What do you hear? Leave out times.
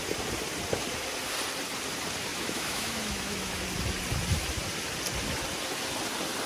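Steady rush and splash of water pouring from inflow pipes and spraying into a catfish tank crowded with fish, with a few brief low knocks.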